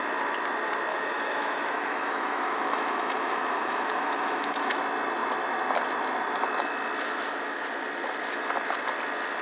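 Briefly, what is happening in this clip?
Raccoon kits feeding on crackers from plastic trays: scattered sharp clicks and short crackling rustles.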